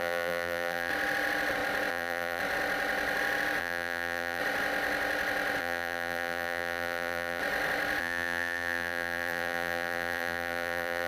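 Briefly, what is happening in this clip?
Radio-controlled model boat's motor running, heard from a camera on board.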